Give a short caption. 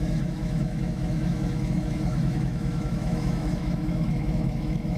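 A 350 GM crate V8 in a pro street pickup idling steadily.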